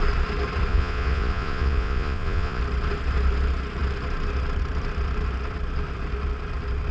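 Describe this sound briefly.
Motorcycle engine running steadily while riding at road speed, with wind buffeting the microphone in a low, uneven rumble.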